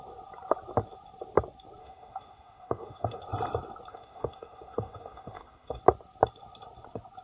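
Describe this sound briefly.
Muffled underwater sound picked up by a submerged camera while snorkeling.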